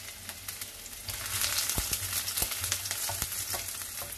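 Sliced garlic sizzling and crackling in hot oil in a wok, getting louder about one and a half seconds in as a wooden spatula stirs it, with a few soft knocks of the spatula against the pan.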